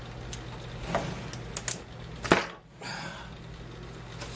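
Light plastic clicks and taps from gloved hands handling a chainsaw's plastic housing, with one louder clack about two and a half seconds in, over a steady low hum.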